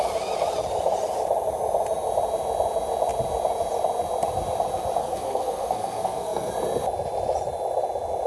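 Radio-controlled dump truck's electric motor and gearbox whirring steadily as it drives slowly over rough dirt carrying a load of soil.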